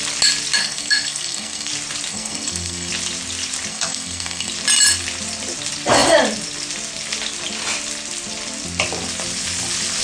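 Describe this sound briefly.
Sliced onion, garlic and ginger sizzling in hot oil in a stainless steel wok, stirred with a wooden spatula that scrapes and taps against the pan.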